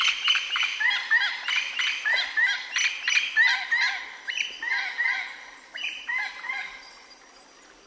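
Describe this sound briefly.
Wild parrots calling in bouts of rapid, repeated notes.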